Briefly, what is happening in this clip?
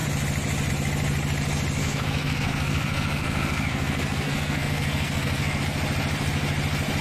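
Band sawmill running steadily, its blade cutting lengthwise through a large log: a constant machine drone with the hiss of the saw in the wood.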